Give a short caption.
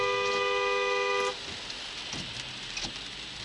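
Two-note car horn blown in three long blasts.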